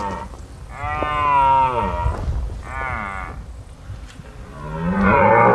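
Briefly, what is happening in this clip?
Red deer stags roaring in the rut.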